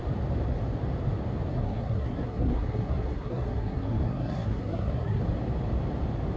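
Inside a moving car's cabin: the steady low rumble of tyres on the road and the engine while driving.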